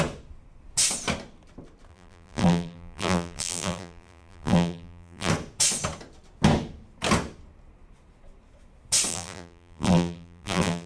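Chiropractic table thudding a dozen or so times under hand thrusts on the lower back, a run of sharp knocks spaced irregularly, some in quick pairs. These are adjustments of the left sacroiliac joint and sacrum, which the chiropractor found out of line.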